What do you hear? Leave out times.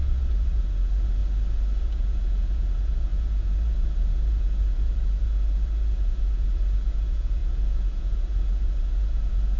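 Steady low rumble of a car being driven, with a faint engine hum above it.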